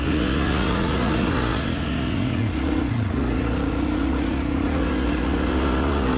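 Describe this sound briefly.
Honda CRF250F dirt bike's single-cylinder four-stroke engine pulling up a rocky trail climb, its pitch rising and falling over and over as the throttle is worked on and off.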